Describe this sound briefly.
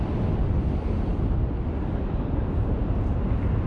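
Wind rushing over the microphone of a camera on a moving bicycle, a steady low rumble with no breaks.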